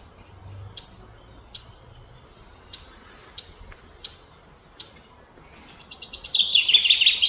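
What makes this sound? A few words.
bird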